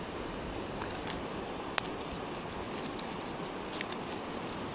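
Small sharp clicks of tackle being handled over a steady background hiss, as a small trout is worked free of the fly in a landing net; the loudest click comes about one and a half seconds in.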